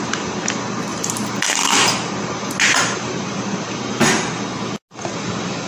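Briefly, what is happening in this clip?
Plastic squeeze bottle of mayonnaise squirting and sputtering into a bowl: a few light clicks.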